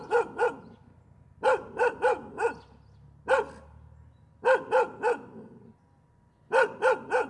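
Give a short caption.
A dog barking over and over in quick runs of two to four barks, with short pauses between the runs.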